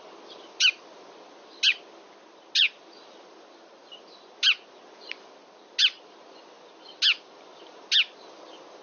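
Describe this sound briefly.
House sparrows chirping.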